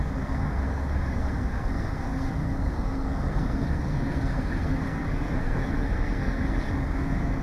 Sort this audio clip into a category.
Soundscapes > Nature